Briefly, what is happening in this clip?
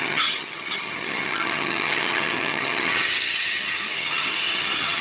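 Irregular metallic knocks and clinks as aluminium ceiling-fan housings are handled and seated in a multi-spindle drilling and tapping machine's fixture.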